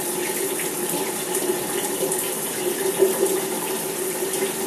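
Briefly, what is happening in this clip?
Shower running steadily, a continuous spray of water left on to warm up.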